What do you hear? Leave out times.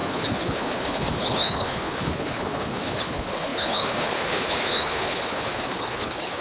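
Outdoor ambience of many small birds chirping in quick short rising calls over a steady high hiss.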